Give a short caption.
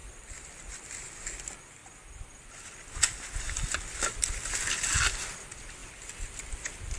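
Dry sticks being laid and shifted by hand over a fire pit, with scattered light clacks of wood and rustling of dry grass.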